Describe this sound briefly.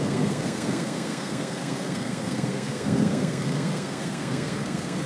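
Steady rain falling through a thunderstorm, with three long rolls of thunder.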